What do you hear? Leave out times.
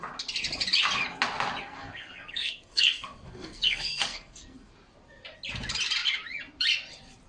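A cage full of canaries chirping and calling, many birds at once, with some wing fluttering.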